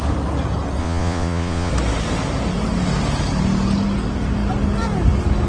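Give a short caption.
Car driving slowly, its low engine and tyre rumble heard from inside the car.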